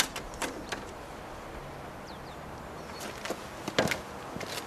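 Scattered sharp knocks and clicks from handling wooden tongue-and-groove cladding boards, a cluster just after the start and another about three to four seconds in.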